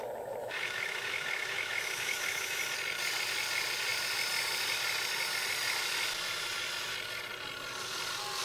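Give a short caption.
Electric motors and plastic gearboxes of a radio-controlled model excavator whining as it digs and swings its boom and bucket.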